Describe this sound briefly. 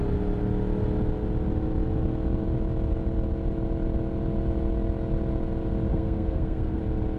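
Yamaha YZF-R1's crossplane inline-four through a Leo Vince exhaust, ridden on the road.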